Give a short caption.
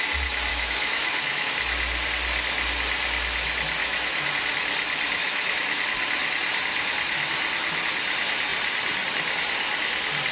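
Homemade band sawmill running, its vertical band-saw blade cutting lengthwise through a teak log with a steady high whine over the machine's drone.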